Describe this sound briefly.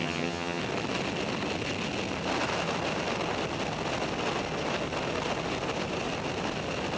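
Suzuki GSX-R 1000 K4's inline-four engine running at road speed under a dense, steady rush of wind noise.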